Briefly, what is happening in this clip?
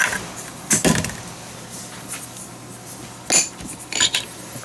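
A triangular scale ruler and its clear plastic tube case being handled on a table, clattering and knocking.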